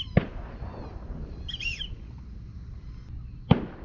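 Two shotgun shots from other duck hunters, one about half a second in and one near the end, each a sharp crack with a short echoing tail. Two short bird calls come in between.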